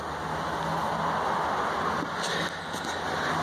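Steady rushing noise with a low hum underneath, with a few light clicks between one and a half and two and a half seconds in.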